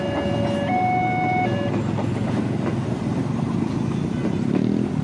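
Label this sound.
train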